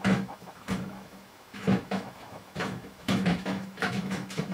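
Plastic flap door of a covered cat litter box clacking as a kitten bats and pushes it: irregular light clicks and knocks, several in quick succession.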